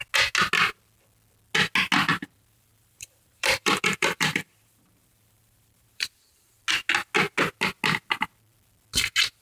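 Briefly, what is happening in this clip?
Plastic Littlest Pet Shop figurines tapped quickly on a hard shelf to act out walking: short runs of rapid clicks, seven or so, with brief pauses between.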